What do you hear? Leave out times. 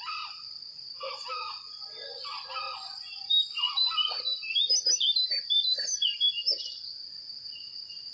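Songbirds singing in quick chirpy phrases in three bursts.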